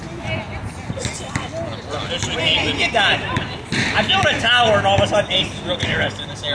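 People talking and calling out, with a few sharp knocks scattered through it.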